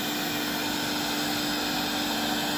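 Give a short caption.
CNC router spindle running steadily while it cuts slots into a Corian solid-surface sheet.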